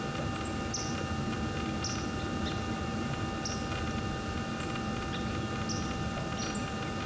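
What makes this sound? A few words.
animal chirps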